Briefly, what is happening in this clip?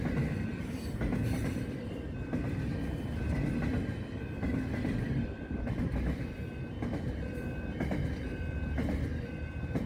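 Freight train's container wagons rolling past close by: a steady rumble of steel wheels with a regular clickety-clack over the rail joints. A thin high wheel squeal comes and goes.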